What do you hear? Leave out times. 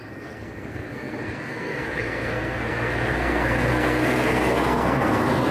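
A car passing by.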